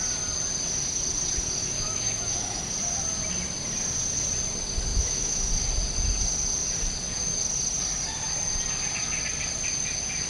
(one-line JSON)
{"title": "Ubud, Gianyar, Bali, Indonesia - Balinese Tree Frogs in the Rain", "date": "2010-01-07 06:00:00", "description": "early morning frogs in the rain, off the porch of a very quiet hotel on the outskirts on Jl Raya in the neighborhood of Ubud, Bali. recorded on Sony minidisc recorder MZ-NH1.", "latitude": "-8.52", "longitude": "115.26", "altitude": "184", "timezone": "Asia/Makassar"}